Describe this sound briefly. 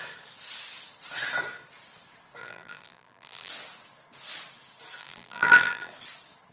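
Irregular scraping and knocking of a small hand tool working a cement floor and wall base, in uneven bursts with short clinks.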